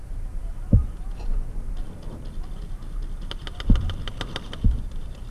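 Paintball markers firing, a quick string of faint sharp pops in the second half, over a steady low rumble with three dull thumps.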